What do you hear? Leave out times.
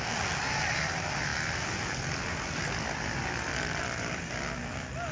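Several semi-automatic pit bikes with small single-cylinder four-stroke engines racing past on a dirt track, revving up and down as they shift gears.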